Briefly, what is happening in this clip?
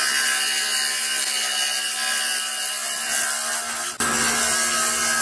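Laguna 1836 wood lathe spinning a walnut-and-resin platter while a carbide finishing tool with a negative-rake insert scrapes the face.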